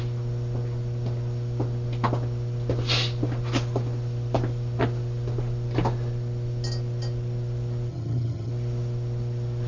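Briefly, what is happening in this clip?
Steady electrical hum with several pitches.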